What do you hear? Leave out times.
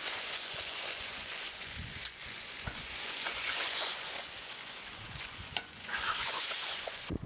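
Chicken pieces and chopped tomatoes sizzling in hot oil in a cast-iron kazan, stirred and scraped with a metal ladle.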